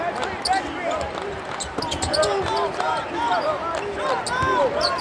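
A basketball being dribbled on a hardwood court in a sparse arena, with sneakers squeaking on the floor as the players cut and defend.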